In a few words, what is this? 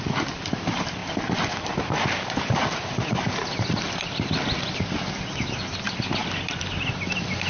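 horse hooves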